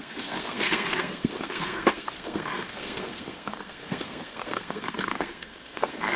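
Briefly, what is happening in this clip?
Tall grass swishing and rustling against an elephant and its riders as it pushes through, coming in repeated swells with scattered snaps and clicks.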